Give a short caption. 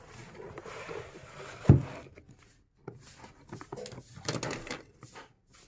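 Cardboard box being handled and opened by hand: scraping and rustling of the cardboard, with a couple of sharp knocks.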